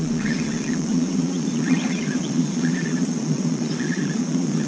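Steady high insect drone with a few faint, short bird chirps, over a low steady background noise.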